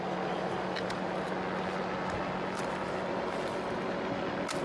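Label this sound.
engine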